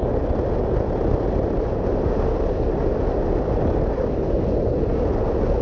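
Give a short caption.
Kawasaki Vulcan 900 cruiser motorcycle at a steady road speed: constant, loud wind rush over the microphone with the V-twin engine running underneath.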